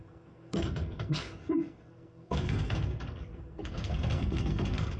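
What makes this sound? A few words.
glass tapping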